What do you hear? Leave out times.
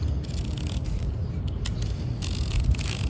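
Small utility knife cutting excess fiberglass window-screen mesh along the spline channel while the trimmed strip is pulled away, making scratchy rasping cuts with a few sharp clicks.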